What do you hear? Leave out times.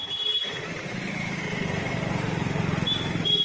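Motorcycle engines running close by in street traffic, a steady low hum.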